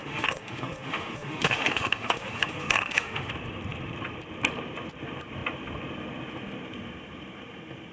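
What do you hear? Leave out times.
Cruiser bicycle rolling along a dirt trail strewn with dry leaves: a steady crunch of tyres on grit and leaves, with frequent rattles and knocks of the bike and its camera mount over bumps.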